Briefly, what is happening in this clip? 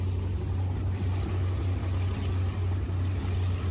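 Engines of a 1,000 hp Fountain 35 powerboat running underway at a steady pace, a loud low drone with rushing water and wind over it.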